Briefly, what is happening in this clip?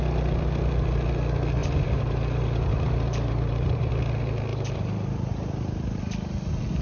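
Motor scooter engine running steadily while riding, with a broad rush of wind and road noise over it.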